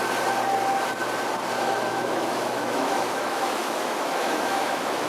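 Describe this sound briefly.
Steady running noise of a tour ship under way, with a faint high whine that comes and goes.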